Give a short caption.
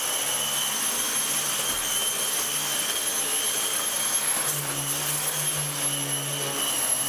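Dyson DC15 upright vacuum cleaner running steadily: a high motor whine over the rush of air, with a lower hum that comes and goes.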